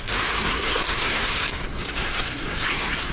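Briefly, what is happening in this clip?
Thin plastic bag being handled, crinkling and rustling without a break, with irregular crackles.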